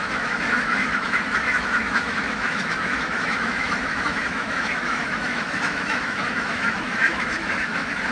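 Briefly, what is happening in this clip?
A flock of domestic ducks quacking without a break, many voices overlapping.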